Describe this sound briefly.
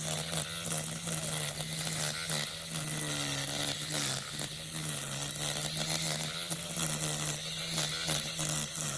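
Makita DUR190U 18V brushless cordless line trimmer running steadily, its spinning nylon line cutting grass. A steady motor whine over a whirring hiss.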